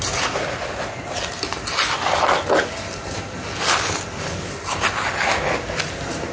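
Handfuls of damp, crumbly earth poured and dropped onto a wet, muddy patch of dry grit: a run of crumbling, gritty pours and soft thuds, the loudest a little over two seconds in.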